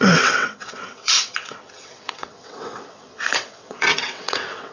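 Sharp plastic clicks and snaps as the snug snap-fit battery cover is pried off a HAK5 WiFi Pineapple Pager's plastic case: a handful of separate clicks, the loudest about a second in and about three and a half seconds in.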